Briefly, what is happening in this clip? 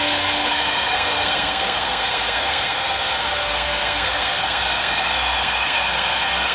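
Spindle motor of an Acctek AKM2030 multi-spindle CNC wood router running at high speed while its bit mills a wood panel: a steady high whine over a loud rush.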